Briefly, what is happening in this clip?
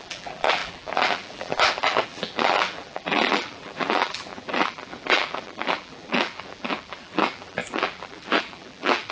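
A person biting into a block of chalk and chewing it.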